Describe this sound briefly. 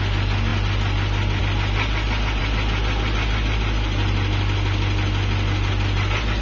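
Diesel engine of a new 50 kVA canopied generator set running at a steady speed on its first run, just after starting. It makes a loud, even drone.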